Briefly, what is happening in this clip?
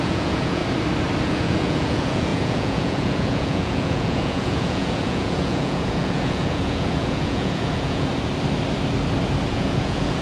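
Airbus A380-800's four Rolls-Royce Trent 900 turbofan engines running at taxi power: a steady jet rush with a constant low hum.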